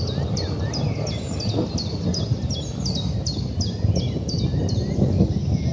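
A small creature repeating a short, high, falling chirp about three times a second over a steady low rumble of background noise; the chirping stops near the end.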